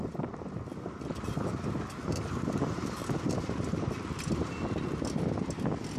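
Wind buffeting the microphone of a handlebar-mounted camera on a moving bicycle, over a steady rumble from the tyres and road. Frequent small clicks and rattles come through it.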